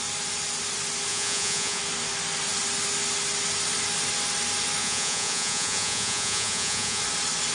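Bosch low-pressure (HVLP) paint sprayer running: its turbine blows air steadily through the hose and gun, a constant hiss with a steady whine. The hiss grows louder about three seconds in.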